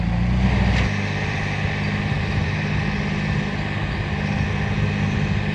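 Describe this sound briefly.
John Deere 8520 tractor's six-cylinder diesel engine running under load while pulling a five-furrow reversible plough.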